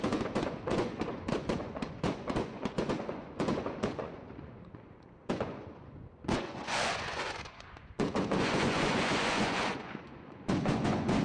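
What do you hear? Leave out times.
A 258-shot, 1.25-inch Premier Salute "Tsarsky Salyut" firework cake firing volley after volley.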